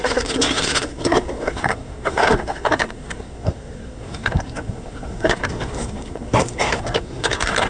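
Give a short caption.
Handling noise on a workbench: irregular clicks, taps and scrapes as an aluminium instrument front panel with BNC connectors and small amplifier circuit boards are picked up and fitted together.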